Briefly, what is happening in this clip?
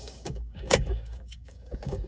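Keys and remote fobs jangling and clicking as they are handled inside a car.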